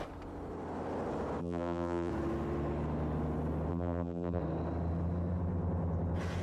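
Off-road 4x4 engines running steadily as the vehicles drive away over stony desert, the engine note rising about two and a half seconds in. Brief paper rustling at the very start, and a short hiss of tyres on gravel near the end.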